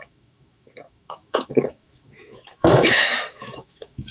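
A few faint swallowing clicks while drinking milk from a plastic cup. About three seconds in comes a sudden, loud, breathy exhale through the mouth that fades within a second, a gasp against the burn of very spicy noodles.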